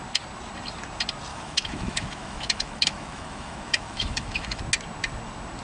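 Irregular sharp metallic clicks from a 14 mm wrench working an alternator mounting bolt loose, with a few dull knocks of metal against the engine.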